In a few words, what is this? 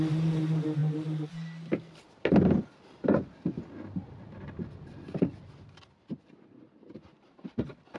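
sander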